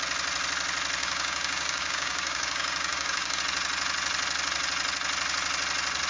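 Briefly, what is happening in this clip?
Homemade Stirling engine built on a 100cc four-stroke dirt bike cylinder and piston, running steadily with a fast, even mechanical beat.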